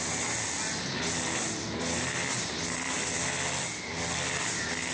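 Backpack brush cutter's petrol engine and spinning nylon trimmer line cutting short grass. It has a high whine that swells and eases about once a second as the cutting head is swept back and forth.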